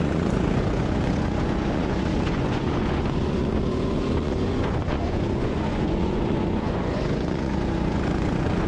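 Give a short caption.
Rental go-kart engine heard onboard, revving up on the straights and dropping back when lifting for corners.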